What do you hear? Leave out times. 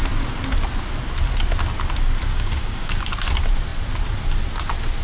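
Computer keyboard being typed on, faint, in scattered key clicks over a low steady hum.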